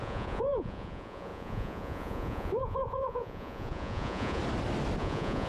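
Sea surf breaking and washing over shoreline rocks, with wind buffeting the microphone. The surge swells about halfway through as a larger wave breaks and its foaming wash carries on.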